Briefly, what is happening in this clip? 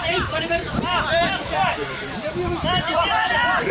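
Several people's voices talking and calling out, overlapping almost without pause.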